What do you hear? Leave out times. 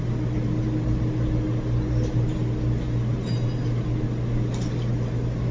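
Room tone: a steady low hum, with a couple of faint soft clicks late on.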